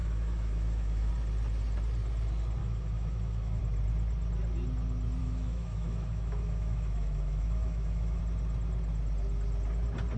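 Doosan DX140W wheeled excavator's diesel engine running steadily while it digs and swings its boom.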